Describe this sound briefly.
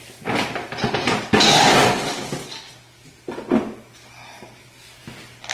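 A string of about eight separate clanks, knocks and scrapes from a stainless-steel dog bowl being handled and filled with dry dog food on a granite kitchen counter. A few of the clanks leave a short metallic ring.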